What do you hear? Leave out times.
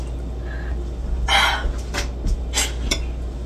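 A woman's breathy, stifled laughter into her hand.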